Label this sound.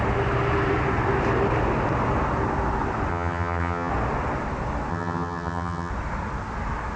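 engine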